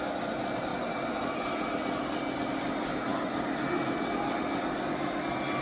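Steady whirring of radio-controlled construction models' electric motors and gearboxes at work, holding an even level with no sharp knocks.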